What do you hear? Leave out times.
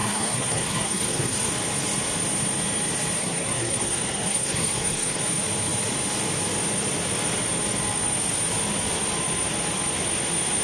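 Mersan ACT-AUTO antipilling cleaning and reversing machine running with wet tubular fabric: a steady, loud mechanical whir with a constant high-pitched whine over it.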